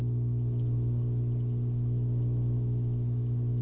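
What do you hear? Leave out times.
A steady low hum: one strong low tone with a stack of overtones above it, unchanging in pitch and level.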